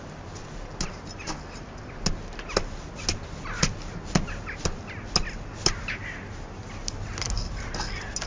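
Hand gardening tools working a flower bed, making a run of sharp taps and clicks about two a second. Faint bird chirps sound behind them.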